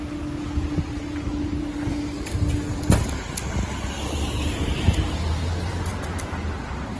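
Level crossing barrier motor humming steadily as the barriers rise, cutting off with a clunk about three seconds in. A car engine rumbles low through the rest, with another knock about five seconds in.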